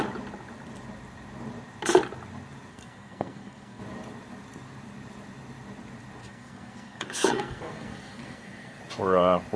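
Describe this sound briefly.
Hot cast-lead ingots being quenched in a plastic bucket of water, clinking against one another and the bucket as they go in and are handled with tongs.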